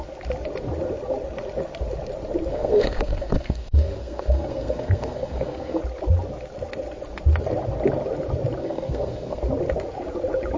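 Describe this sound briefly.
Muffled underwater water noise picked up by an action camera held under the surface.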